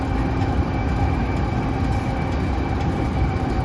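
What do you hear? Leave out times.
Faulty ceiling air-conditioning unit of an E233-3000-series commuter car (MoHa E232-3011) giving a steady droning hum with a higher whine over it, against the low rumble of the running train.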